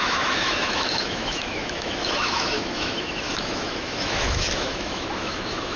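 A hooked carp being played to the bank on a spinning rod: quiet outdoor pond background with faint bird calls, and a brief splash about four and a half seconds in as the fish thrashes at the surface.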